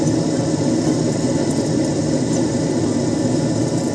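A steady low mechanical hum at an even level, with no separate clicks or knocks standing out.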